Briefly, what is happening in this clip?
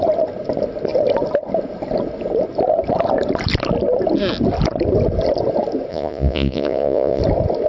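Muffled water noise around a camera held underwater: steady gurgling and sloshing, with a few sharp knocks.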